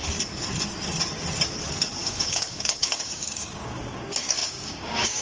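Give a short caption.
CNC wire-bending machine working, its bending head and wire feed giving off quick, irregular metallic clicks and rattles as the steel wire is fed and bent.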